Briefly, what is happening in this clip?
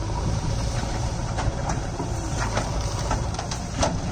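JCB backhoe loader's diesel engine running steadily while it digs, with stones and soil clattering now and then as the bucket scrapes and drops rubble.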